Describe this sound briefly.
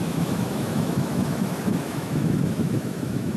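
Choppy sea surf breaking and washing up a sandy beach, with wind buffeting the microphone in an uneven low rumble.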